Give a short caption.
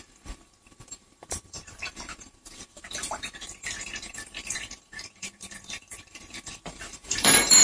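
Scattered faint clicks and rustles of handling, with three brief louder rustling noises.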